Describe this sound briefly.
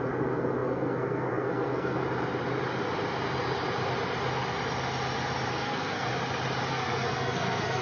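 BNSF diesel freight train approaching and passing, its locomotives running with a steady low drone.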